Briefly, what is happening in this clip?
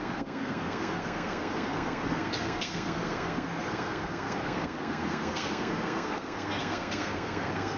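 A loud, steady mechanical drone with low humming tones throughout.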